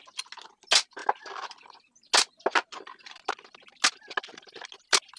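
Pneumatic brad nailer firing into a small wooden box, several sharp shots spaced about a second or so apart, with lighter knocks of small wooden pieces being handled in between.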